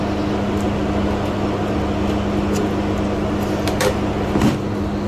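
Steady hum of a running kitchen appliance, with three sharp knocks about half a second apart near the end.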